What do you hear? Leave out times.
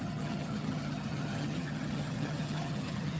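Freight train rolling past.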